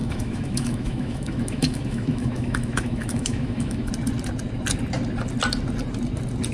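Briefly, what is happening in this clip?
A fork turning raw, marinated chicken wings in a metal baking pan: wet squishing of the meat with scattered clicks of the fork against the pan.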